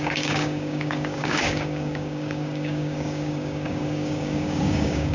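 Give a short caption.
A plastic packet rustling and small clicks and taps against a steel mixing bowl as dry ingredients are poured into flour.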